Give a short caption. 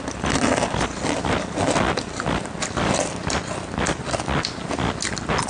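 Caramel-coated popcorn being bitten and chewed, with many irregular, crisp crunches.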